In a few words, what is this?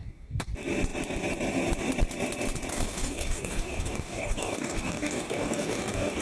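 forge blower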